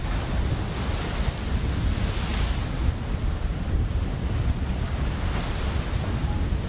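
Wind buffeting the microphone over the wash of open sea waves, a steady rumbling hiss that swells briefly about two seconds in and again just after six.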